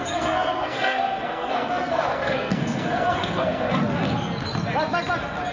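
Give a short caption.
Basketball dribbled on a gym's hardwood floor during a game, with players' and spectators' voices echoing through the hall.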